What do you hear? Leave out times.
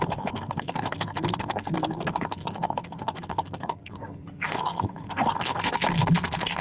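Close-up chewing of a crispy, sugar-coated Korean corn dog.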